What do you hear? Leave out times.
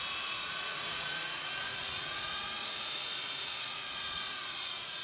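Small electric RC helicopter (WL912 4-channel) whining continuously as it lifts off and flies.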